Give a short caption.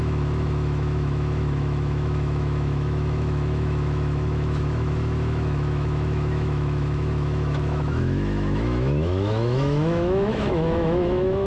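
Yamaha side-by-side buggy's engine, heard from inside the cabin, idling steadily.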